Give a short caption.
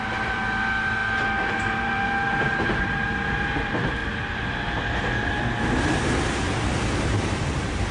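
Running sound inside the motor car of a JR East E231 series 0 electric commuter train. The traction motor whine rises slowly in pitch over a steady rumble of wheels and floor.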